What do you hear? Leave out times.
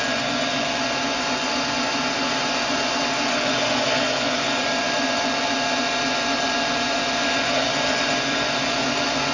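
Citizen K16 Swiss-type CNC lathe running in non-guide-bushing mode, cutting a brass part: a steady machine whir with a constant hum and a high whine.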